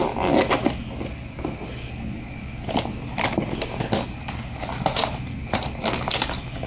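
Zipper of a bear-shaped pouch pulled open about half a second in, then small objects inside clicking and rustling as they are handled.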